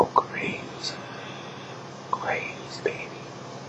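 A baby's soft, breathy vocal sounds: two quick pops at the start, then short squeaks that rise in pitch, the clearest about two and a half seconds in.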